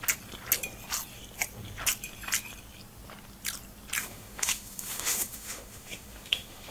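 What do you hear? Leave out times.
Close-miked eating sounds of a person chewing and slurping Maggi masala noodles.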